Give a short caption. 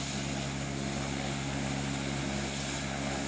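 Air-ambulance helicopter running on the helipad with its main rotor turning, held at ground idle ahead of lift-off. The loud, steady engine and rotor sound does not change throughout.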